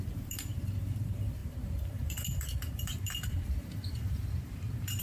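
Metal utensil clinking against a cast iron pan while stirring: one clink about half a second in, a quick run of clinks around the middle, and a couple more near the end.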